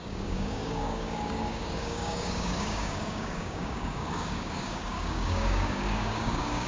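Small cars and a kei truck driving past one after another on a narrow street: engine hum and tyre noise, loudest about five and a half seconds in.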